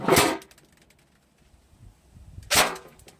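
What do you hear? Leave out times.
Cyma AK-47 electric airsoft rifle shooting 0.25 g BBs into a thin aluminium baking pan at close range.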